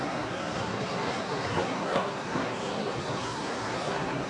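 A pack of 1:10-scale electric stadium trucks racing on a dirt track: a steady hiss of motors whining and tyres on the dirt, with a few brief rising and falling whines as trucks accelerate and pass.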